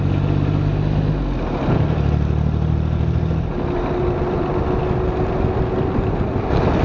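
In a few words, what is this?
motorcycle engine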